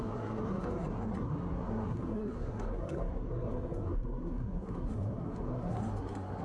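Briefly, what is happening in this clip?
Turbocharged car engine heard from inside the cabin at track speed, running on low boost.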